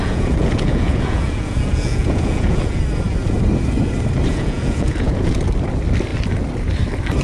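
Wind buffeting an action camera's microphone while a mountain bike rolls along the trail: a steady low rumble with scattered small clicks and rattles from the bike.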